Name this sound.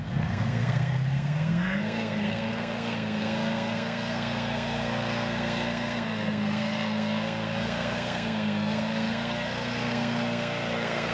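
pickup truck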